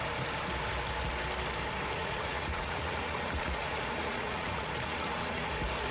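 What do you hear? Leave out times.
Water pouring steadily from a miniature pump's small outlet pipe into a little concrete tank, with the pump's small motor running underneath as a faint steady hum.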